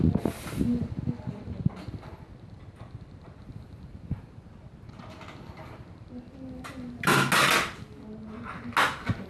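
Light clicks and clatter of plastic LEGO pieces being handled, with two loud brief bursts of rustling clatter about seven and a half and nine seconds in.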